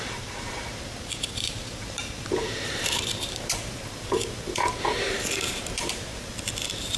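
Tin snips cutting through a thick rubber strip: a run of irregularly spaced snips and sharp clicks as the blades close and work through the rubber, starting about a second in.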